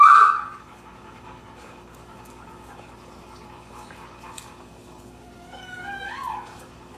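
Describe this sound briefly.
A puppy giving a couple of short barks.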